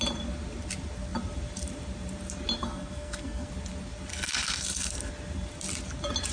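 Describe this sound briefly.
Pomegranate being broken apart and its arils picked out by hand: irregular crackling and tearing of the rind and pith, with seeds clicking as they drop into a glass bowl.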